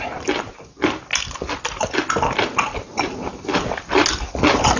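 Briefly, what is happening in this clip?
Chopsticks and spoons clicking and scraping against ceramic bowls and dishes during a home meal, with chewing and eating noises. Soft, brief bits of voice come and go among the clinks.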